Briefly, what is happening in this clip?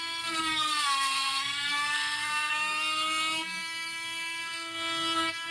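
Homemade cordless mini grinder's RS380 DC motor whining at high speed.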